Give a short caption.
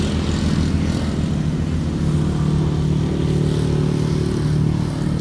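A steady motor drone.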